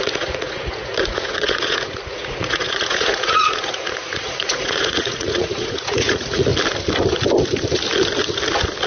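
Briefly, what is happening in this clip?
Bicycle being ridden over town paving: a steady rattle with many small knocks throughout.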